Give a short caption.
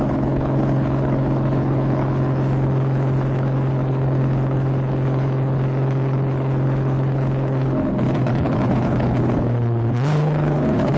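2015 Porsche Boxster 981's 2.7-litre flat-six through a Fabspeed Maxflo aftermarket exhaust, pulling up through a gear with a rising note.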